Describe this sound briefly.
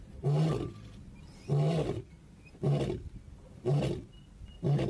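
Male Maasai lion's roaring bout: two long full roars.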